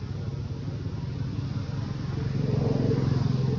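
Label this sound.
motor traffic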